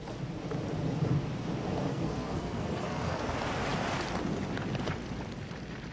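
A steady, rain-like hiss of noise that swells a little about three to four seconds in, with a few faint clicks near the end.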